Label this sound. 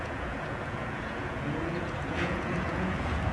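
ambient noise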